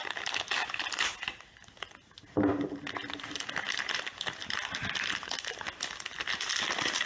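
Plastic postal mailer bag crinkling and tearing as it is cut with a knife and pulled open by hand, with one sharp knock about two and a half seconds in.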